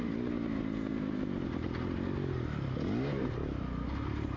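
Motocross dirt bike engine running, its pitch dropping as the throttle comes off and climbing again about three seconds in.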